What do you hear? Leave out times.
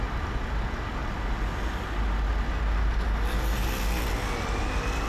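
Steady rumble of road traffic and waiting vehicles.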